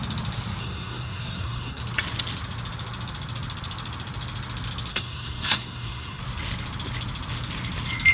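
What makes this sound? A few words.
sleigh bells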